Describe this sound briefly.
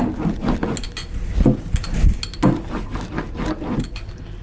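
A hand-held art tool tapping and scrubbing on paper on a work table: irregular quick taps and rubbing.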